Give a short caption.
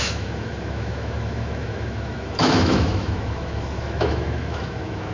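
Mack front-loader garbage truck idling, with a series of loud bangs and clatters as bulk items go into a blue curbside container.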